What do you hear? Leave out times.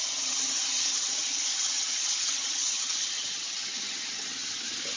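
N-gauge model of a Keihan electric train running on the track.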